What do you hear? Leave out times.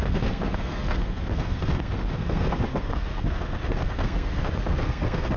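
Steady wind noise on the microphone at freeway speed, with the 2016 Honda CB500X's parallel-twin engine running underneath it.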